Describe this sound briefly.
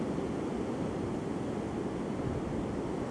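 Ocean surf: small waves breaking and washing up over wet sand, a steady, unbroken rush of water.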